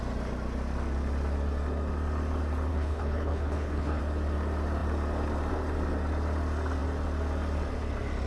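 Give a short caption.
Motorcycle engine running at a steady speed while riding, with a heavy steady low rumble.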